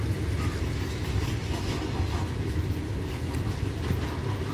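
Coal-laden open box wagons of a freight train rolling steadily past: a continuous heavy rumble of steel wheels on the rails, with faint short squeaks recurring throughout.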